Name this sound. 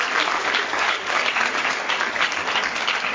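applause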